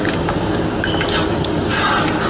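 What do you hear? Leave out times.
A silicone spatula stirs a pot of thin tomato-and-broth stew, making liquid sloshing and squelching.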